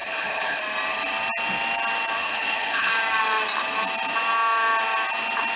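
Dremel rotary tool running with a felt polishing tip pressed against a chrome soap-dispenser spout: a steady high motor whine that wavers slightly in pitch as the bit is worked along the metal.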